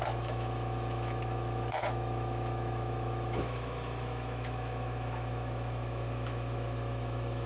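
Small china dishes clinking as they are handled: a light clink just after the start, a louder one about two seconds in that rings briefly, then a couple of faint ticks, over a steady low hum.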